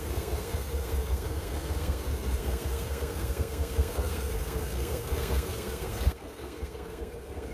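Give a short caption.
Steam locomotive running, heard from inside its cab: a steady low rumble and clatter with steam hissing.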